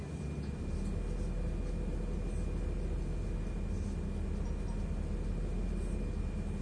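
City bus's engine and road noise heard inside the passenger cabin while the bus moves: a steady low rumble that grows louder about half a second in, with a thin high tone held steady over it.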